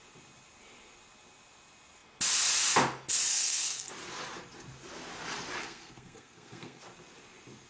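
Air-powered aluminium composite panel notching tool releasing compressed air: two loud hissing blasts about two and a half seconds in, trailing off into fainter hiss over the next couple of seconds. A short knock follows near the end.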